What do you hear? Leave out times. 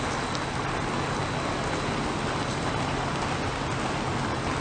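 Steady rain, an even hiss with no break, over a low steady hum.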